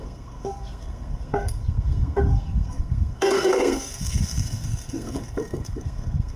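A wooden spatula scrapes and knocks against a nonstick frying pan, giving a few ringing clinks. About three seconds in, there is a loud, brief sizzling hiss as the hot pan goes back onto the burner, and then more light scraping.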